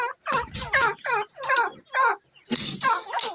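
Grey francolins (teetar) calling: a quick series of short, falling chirps, about four a second. About two and a half seconds in comes a rustle and clatter as the wire-mesh pen is handled.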